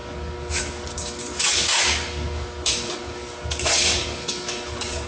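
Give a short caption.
Plastic product bottles being moved and set down on a store shelf: a handful of short scrapes and clacks.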